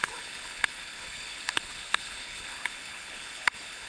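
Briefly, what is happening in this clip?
Waterfall pouring down as a steady hiss, close to the camera, with about ten sharp, irregular clicks from water drops and splashes striking near the microphone.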